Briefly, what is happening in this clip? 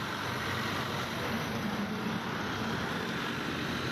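Busy road traffic passing close: cars and trucks climbing a short hill, with the low, steady running of truck engines under the noise of the passing vehicles.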